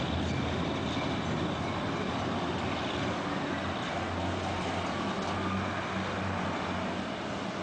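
Heavy road and rail traffic: the rumble of a departing train giving way to the engines of a bus and a truck driving past, a steady loud din.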